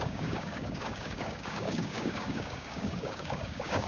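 Water rushing and slapping along the hull of a small sailing skiff under way in choppy water, with wind buffeting the microphone. There is a slightly louder splash near the end.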